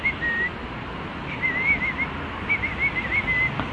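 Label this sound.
whistling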